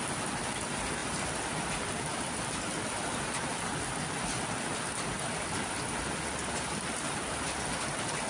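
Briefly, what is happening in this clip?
Heavy rain falling steadily, with water streaming off the roof edge onto plants and the ground below, making a dense, even hiss with many small drips and splashes.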